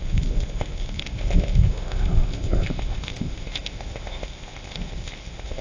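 Underwater ambience through a GoPro's waterproof housing: a low muffled rumble of water moving around the camera, with many scattered faint clicks and crackles.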